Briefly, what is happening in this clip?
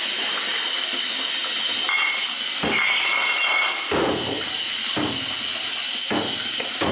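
Milwaukee M18 drum drain snake running with a steady high whine, its 7/8-inch cable spinning in a floor drain with irregular clanks and knocks as it works through a clogged sewer line.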